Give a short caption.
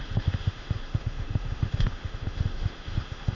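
Steady rush of a mountain creek behind irregular low rumbling bumps on a body-worn camera's microphone as the wearer moves about.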